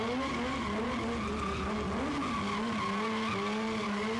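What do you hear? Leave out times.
Motorcycle engine revved up and down over and over as a stunt rider works the throttle on a concrete lot, over a steady high tyre squeal.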